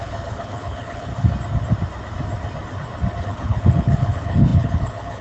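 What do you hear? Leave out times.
Diesel engine of a UD truck running at low speed as the truck crawls down a dirt track, a steady low rumble with a thin steady whine.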